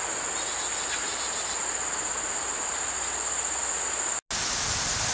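A steady, high-pitched chorus of singing insects over the soft hiss of a shallow creek. About four seconds in, the sound cuts out for an instant; after that the insect tone is gone and only a fuller, steady rushing hiss of water remains.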